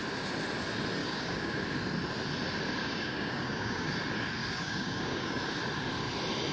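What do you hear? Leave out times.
Twin rear-mounted turbofan engines of a Gulfstream business jet running at taxi power: a steady jet rumble with a high, even whine over it, growing slightly brighter as the jet comes closer.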